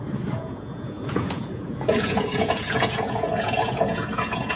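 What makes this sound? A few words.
pouring liquid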